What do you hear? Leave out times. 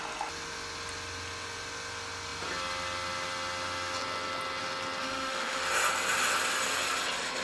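Single-serve pod coffee maker brewing: its pump runs with a steady hum while coffee streams into a glass mug.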